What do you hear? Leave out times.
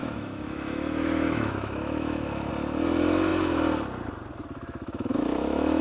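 KTM 500 EXC single-cylinder four-stroke dirt bike engine under load, with the throttle opened and closed repeatedly as it climbs over loose dirt mounds.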